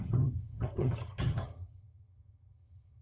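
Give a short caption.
A front-loading washing machine being loaded in a hurry: a quick, irregular series of thumps and knocks from the door and drum.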